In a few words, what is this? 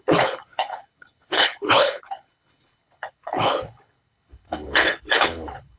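breathing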